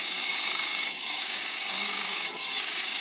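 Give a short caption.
Electric bench grinder's abrasive wheel grinding the steel teeth of a sawmill band-saw blade: a loud, steady, high hiss of metal on stone.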